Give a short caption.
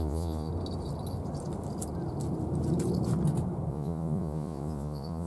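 Steady low outdoor rumble that swells a few times, with scattered faint clicks and short high ticks over it.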